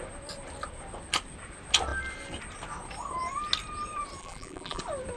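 Eating by hand from steel plates: a few sharp clicks and taps of fingers and food against the metal. About two and a half seconds in, a long wavering high call, then a short falling one a little after.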